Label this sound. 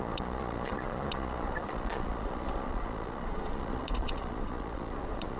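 car interior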